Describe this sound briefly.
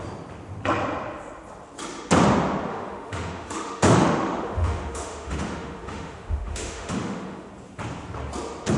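Squash rally.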